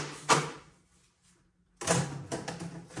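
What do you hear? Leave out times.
Quick runs of clicking and clattering from plastic body panels and parts of a side-by-side being pulled off and handled.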